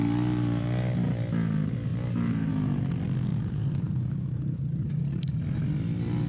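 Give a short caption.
Dirt bike engines racing on a motocross track, revving up and falling off again and again as the riders work the throttle, with more than one bike heard at once at times.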